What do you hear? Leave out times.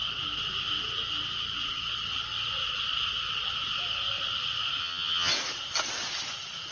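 Steady high-pitched insect chorus.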